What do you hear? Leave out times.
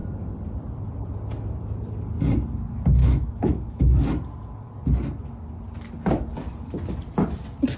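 Horse's hooves thudding on the barn's wooden floor and door sill as it steps out through the doorway.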